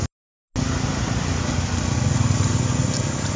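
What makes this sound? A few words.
background noise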